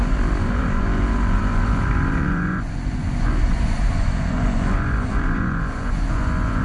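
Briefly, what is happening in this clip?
Dirt bike engine under way on a trail ride, its revs rising and falling again and again as the throttle opens and closes, over a steady low rumble of wind noise on the microphone.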